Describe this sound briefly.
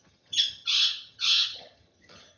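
A puppy whimpering.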